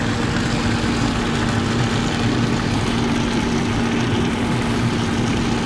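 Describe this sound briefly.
Steady mechanical hum with one constant low tone, from the running Yoder YS640 pellet smoker's fan.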